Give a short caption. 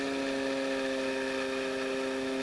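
RC model airplane's motor and propeller in flight, a steady droning hum.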